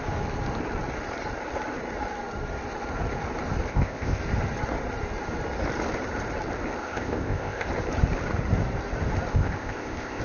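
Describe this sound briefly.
Wind buffeting the microphone of a bike-riding action camera, over the rumble and rattle of an electric mountain bike's tyres rolling on a gravel track. The low buffeting swells in gusts a few times.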